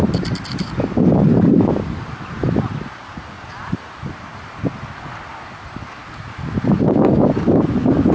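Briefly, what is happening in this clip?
Small birds chirping in short, repeated bursts, over intermittent low, muffled rumbles.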